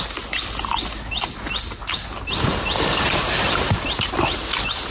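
Close-up eating sounds of crispy fried chicken: scattered crunchy clicks and smacks from chewing. Behind them are a steady high insect chirring and many short, repeated rising chirps.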